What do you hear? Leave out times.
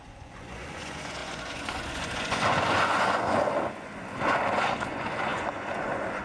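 BMW E39 525d's straight-six turbodiesel engine on its stock exhaust, the car driving past several times, each pass swelling and fading away.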